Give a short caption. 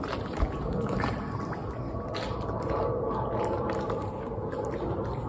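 Water sloshing and splashing.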